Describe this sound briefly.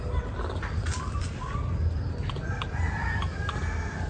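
Chickens calling: a few short clucking notes.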